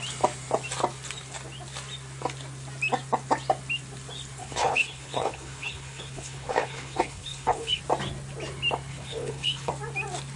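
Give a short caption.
Mother hen clucking softly and repeatedly to her chicks.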